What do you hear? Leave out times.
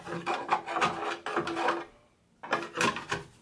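Phillips screwdriver turning a screw into a treadmill's plastic end cap.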